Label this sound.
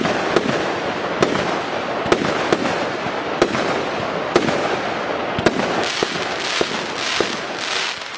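fireworks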